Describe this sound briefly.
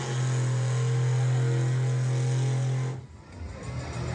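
Truck engine revving up, dipping briefly.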